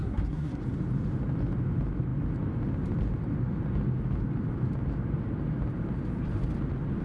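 Steady road and engine noise from a moving car, heard inside the cabin.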